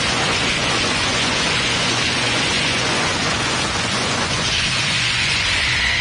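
Dense fireworks barrage: firework batteries fire so rapidly that the bangs and crackle merge into one loud, continuous noise, heard through a mobile phone's microphone.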